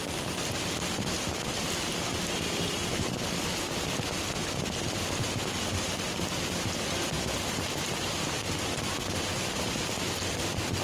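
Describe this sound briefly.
Heavy, steady rain drumming on an umbrella overhead and falling into standing floodwater, thick with close individual drop hits.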